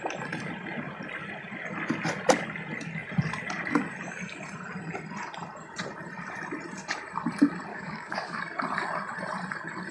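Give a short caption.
Steady rush of a small stream running over rock, with a few sharp clicks and knocks.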